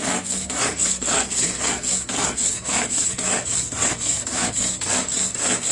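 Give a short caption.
Hand-operated food grinder grinding soaked rice fine.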